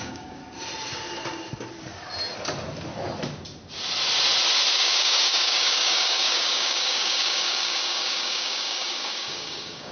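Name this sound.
oven steam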